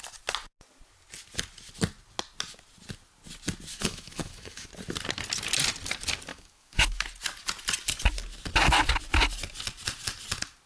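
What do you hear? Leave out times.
Paper dragon puppets handled close to a microphone for ASMR: bouts of paper rustling and crinkling full of sharp clicks and taps, coming and going with quieter gaps between.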